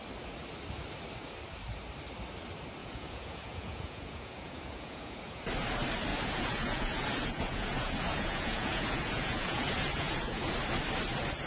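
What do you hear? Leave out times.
A steady rushing noise over flood footage.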